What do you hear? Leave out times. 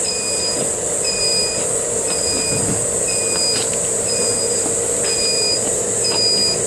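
Forest ambience with a steady high insect drone, likely crickets or other autumn insects.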